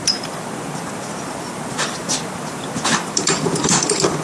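Light metal-on-metal clicks and clinks as a turned metal hub and a metal disc are handled, fitted together and set in a bench vise: a few scattered clicks, coming thicker and louder in the last second and a half.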